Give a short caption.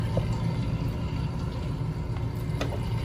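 Steady low hum of a hydronic boiler system running, with a faint rush like water moving through the piping, consistent with the circulator pump on while the boiler waits on its ignition trial. A few faint ticks.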